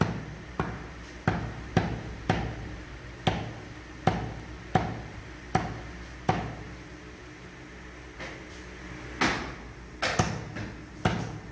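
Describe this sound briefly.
Meat cleaver chopping meat on a wooden butcher's block: repeated sharp chops in quick runs.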